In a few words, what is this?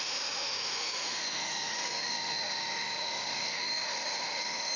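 miter saw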